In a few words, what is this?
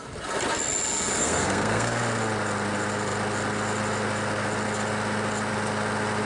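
lawnmower engine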